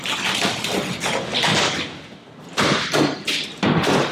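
Aluminium boat hull being tipped up onto its edge by hand: a string of irregular knocks and thuds with short scraping noises as the metal hull shifts and bumps.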